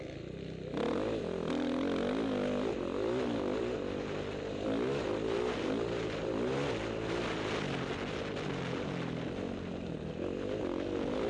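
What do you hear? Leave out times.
Off-road dirt bike engine running hard and revving up and down over a sandy track, the pitch rising and falling constantly as the throttle is worked.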